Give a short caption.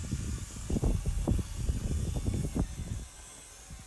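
Radio-controlled scale off-road truck's electric motor and gearbox whirring steadily as it crawls through mud towing a trailer.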